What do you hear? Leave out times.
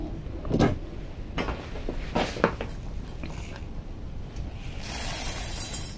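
Dry grain poured by hand from a plastic container into a steel feed bowl.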